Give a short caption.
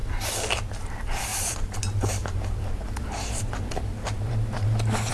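Close-miked biting and chewing of a Domino's double cheese pizza: irregular wet mouth sounds and bites through the crust.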